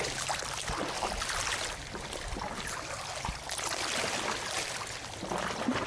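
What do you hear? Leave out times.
Running water splashing and gurgling.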